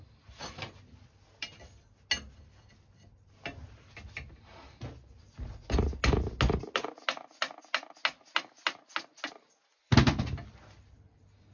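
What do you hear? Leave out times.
Steel spanner clinking against the bolts and rusty cast-iron body of a Lister Q type vaporiser as it is stripped.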